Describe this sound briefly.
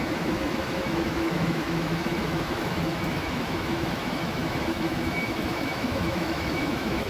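Loud, steady rush of steam venting from a boiler blowdown, with a steady hum underneath.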